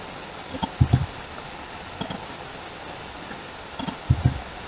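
A handful of faint computer mouse clicks, a second or so apart, over near silence.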